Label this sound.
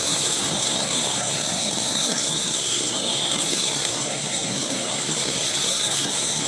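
outboard motor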